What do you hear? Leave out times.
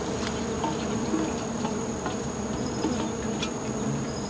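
Swarm of wild honey bees buzzing steadily around their opened hive as the comb is cut out, with a steady high tone over the buzz.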